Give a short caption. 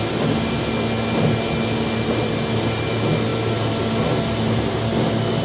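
Tokyu 8500 series electric train running between stations, heard from on board.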